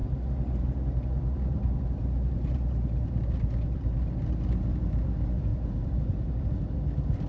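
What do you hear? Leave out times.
1982 Ford F-150's 300 cubic inch (4.9 L) inline-six running under load while driving, heard from inside the cab through what is left of a largely rotted-off exhaust. A steady low drone.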